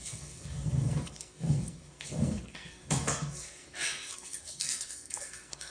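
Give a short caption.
Hot Cheetos and Takis being chewed, with scattered crunches, soft murmurs, and a brief high vocal sound late on.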